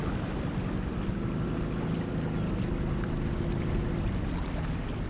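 Outboard motor running steadily as a PVC inflatable boat moves over the water, with a low rumble and a constant drone.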